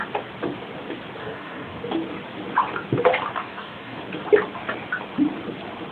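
A toddler playing quietly in bathwater: light water sounds and scattered small taps and clicks, with a few brief soft vocal sounds from the child.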